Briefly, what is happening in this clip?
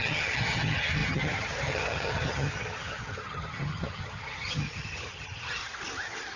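Radio-controlled off-road trucks driving on a dirt track: the electric motors whine, the pitch rising and falling, with a few low thumps.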